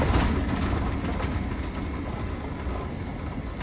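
Van driving on a gravel road, heard from inside the cab: a steady low rumble of tyres and engine that eases slightly over the first couple of seconds, with a few faint ticks.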